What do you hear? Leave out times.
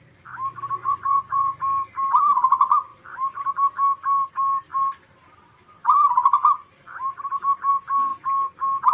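Zebra doves cooing.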